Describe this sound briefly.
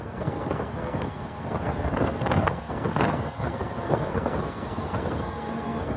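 Case IH 2388 Axial-Flow combine's diesel engine running steadily.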